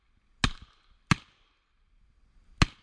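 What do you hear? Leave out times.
Revolver shots: about ten sharp reports at uneven intervals, several in close pairs, each trailing off in a short echo.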